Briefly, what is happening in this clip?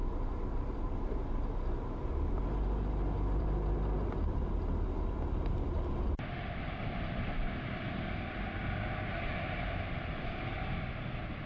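Car road and engine noise while driving, a steady low rumble inside the cabin.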